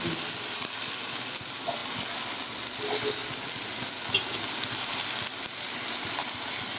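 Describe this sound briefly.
Chopped onions sizzling steadily in hot oil in a wok, being fried until reddish. A metal spatula stirs them, scraping and knocking against the pan now and then.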